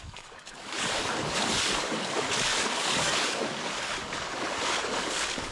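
Dry brush and leaf litter rustling and crackling as someone pushes and climbs through it on foot, in a rough repeating rhythm over a steady rushing noise.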